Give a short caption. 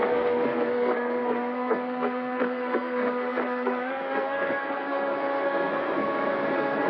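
Pro Boat Sonicwake 36 RC boat's brushless electric motor whining at a steady cruising speed.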